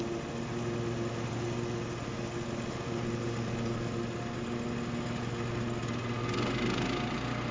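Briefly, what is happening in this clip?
Gas engine of a Woodland Mills HM122 portable bandsaw sawmill running steadily.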